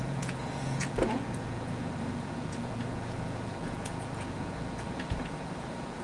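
Steady low mechanical hum, with a few faint clicks from eating and a short 'mm' about a second in.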